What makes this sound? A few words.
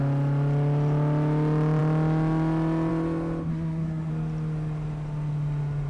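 car engine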